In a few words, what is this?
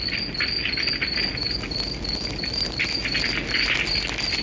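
cricket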